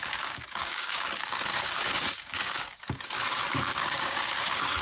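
Small plastic bags of diamond-painting drills crinkling and rustling as they are handled and folded up, with a short lull about three seconds in.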